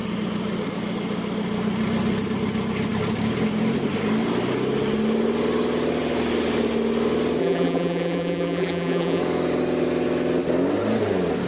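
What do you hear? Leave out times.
Freshly rebuilt Nissan KA24DE 2.4-litre twin-cam inline-four running at a steady idle.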